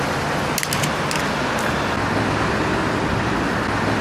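Steady road-vehicle engine and traffic noise, a low even hum under a wash of road noise, with a few light clicks just over half a second in.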